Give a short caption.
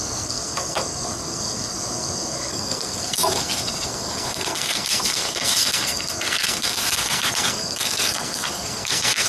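Baking paper being folded and creased by hand, crinkling in two long spells, with a few light ticks between them. A steady high chirring of insects runs underneath.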